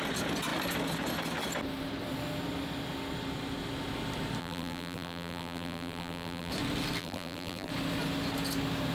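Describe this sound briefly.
Diesel engines of a Sany compact excavator and a lifted pickup truck running as they work, a steady low hum that shifts in pitch and loudness a few times.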